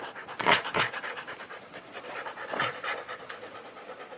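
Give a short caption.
Husky panting hard in quick breaths.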